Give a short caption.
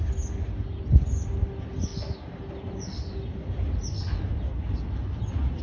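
Container wagons of a freight train rolling past, a steady low rumble.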